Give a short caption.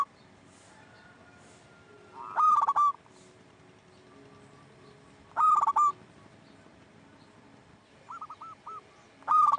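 Zebra dove (perkutut) singing.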